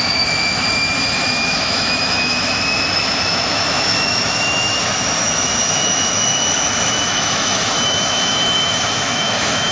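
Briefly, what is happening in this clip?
Canadair T-33 Silver Star's Rolls-Royce Nene turbojet running, a steady roar with a high whine.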